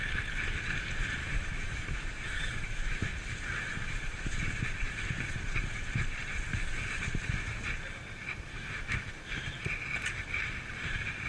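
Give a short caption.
Full-suspension mountain bike being ridden off-road, heard through an action camera: a steady rush of wind and tyres rolling over a leaf-covered grassy track, with low rumbles and small knocks as the bike goes over bumps.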